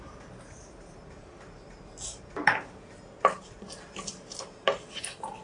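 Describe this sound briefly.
Spoon clinking and scraping against a pan while poppy seeds and raw rice are stirred in dry-roasting.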